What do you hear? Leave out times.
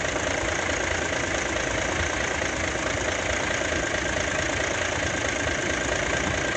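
Nissan FE6 inline-six diesel truck engine idling steadily. The engine has heavy blow-by (back compression), and its running sound is being checked for the noise of a piston ring fault.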